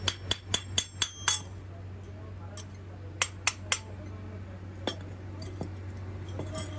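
Freshly cast brass goblets knocked and tapped with iron tongs, giving sharp ringing metallic clinks. About eight come in quick succession at first, then a few more around the middle. A steady low hum runs underneath.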